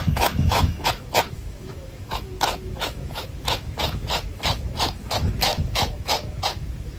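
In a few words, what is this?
dog snoring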